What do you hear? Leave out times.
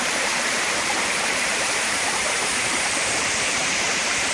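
Waterfall and mountain stream cascading over rocks: a steady rushing of water.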